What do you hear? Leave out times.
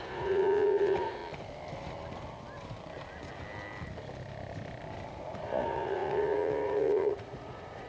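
African buffalo in a herd calling.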